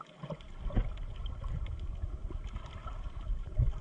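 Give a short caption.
Water heard through a GoPro's waterproof housing underwater: muffled sloshing and gurgling.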